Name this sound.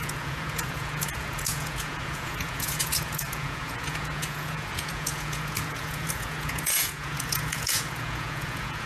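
tools clicking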